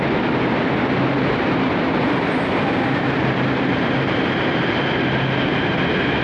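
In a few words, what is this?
metro train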